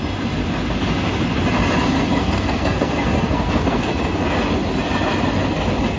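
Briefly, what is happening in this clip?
Norfolk Southern coal hopper cars rolling past, their steel wheels clattering over the rails in a dense run of clicks over a steady rumble that swells and eases a few times.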